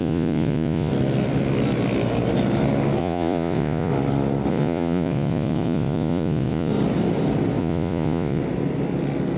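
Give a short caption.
Several motorcycle engines revving and passing one after another as riders take a corner, their pitch rising and falling over a steady traffic drone.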